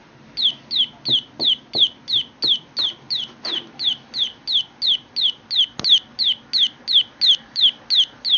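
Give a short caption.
Toy chick peeping.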